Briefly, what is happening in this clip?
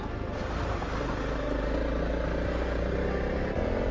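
Honda CRF300 Rally's single-cylinder engine running steadily on a dirt trail, heard from the bike.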